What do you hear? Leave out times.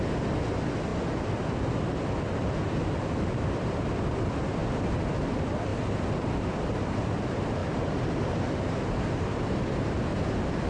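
Steady rush of fast whitewater from a flood-swollen, muddy mountain river running through rapids.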